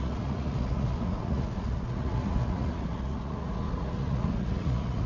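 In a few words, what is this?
car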